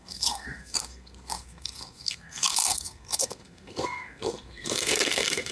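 Crisp, irregular crunches of Uncle Chipps masala potato chips being chewed, loudest about two and a half seconds in. From about four and a half seconds in, the plastic chip packet crinkles continuously as it is handled.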